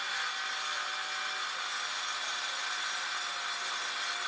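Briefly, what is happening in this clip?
Skilsaw circular saw on a Perfect Trac joint-cleaning cart running steadily while its blade cuts about a quarter inch into a concrete control joint, cleaning it out. The motor's pitch wanders slightly up and down as the blade meets the concrete.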